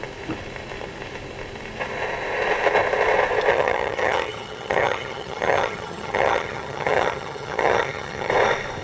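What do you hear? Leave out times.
Gramophone needle riding in the run-out groove of a played-out 78 rpm record.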